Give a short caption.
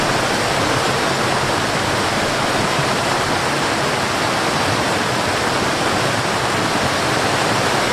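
Waterfall cascading over rock steps: a steady rushing of water.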